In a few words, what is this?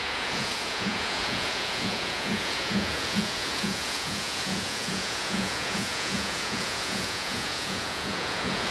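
steam locomotive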